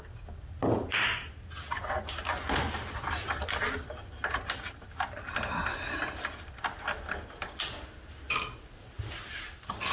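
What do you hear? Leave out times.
Mallet tapping a screwdriver to knock a plastic blank switch plug out of an Indian Challenger's inner fairing. The sound is short, sharp taps.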